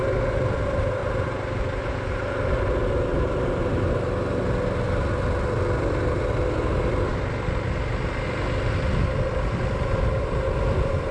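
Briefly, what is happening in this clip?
Kawasaki KLR 650 single-cylinder motorcycle engine cruising steadily at road speed, with heavy wind buffeting on the helmet-mounted microphone as a dense low rumble under a steady drone.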